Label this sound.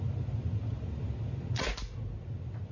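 air launcher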